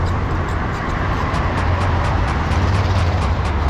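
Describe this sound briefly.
Wind buffeting the microphone of a moving bicycle, with road and traffic noise underneath: a loud, steady rumble.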